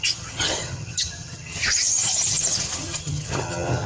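Short, high animal chirps, twice in the first second and a half, then a dense high buzzy trill about two seconds in. Near the end comes a low, drawn-out voice-like sound that falls in pitch.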